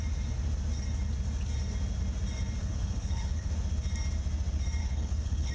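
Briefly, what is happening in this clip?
CSX diesel freight locomotives approaching and rolling past: a steady low engine rumble with the train's wheels on the rails.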